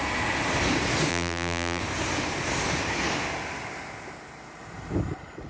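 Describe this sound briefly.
A high-speed passenger train passing straight through the station close to the platform.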